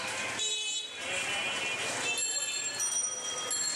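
Vehicle horns honking over street traffic noise and voices: a short honk about half a second in, then a longer honk of over a second from about two and a half seconds in.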